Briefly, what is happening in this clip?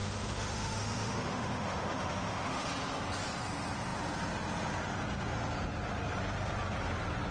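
Detroit Diesel Series 60 14-litre inline-six turbo diesel of a Sterling AT9500 semi truck running steadily, with short hisses of air from the air brakes.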